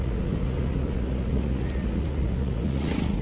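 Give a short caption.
Car interior noise while driving on a country road.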